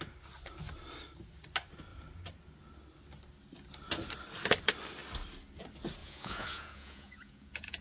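Scattered light clicks and knocks of a truck's interior trim piece being worked loose by hand around the steering-column shift lever, over a low steady hum.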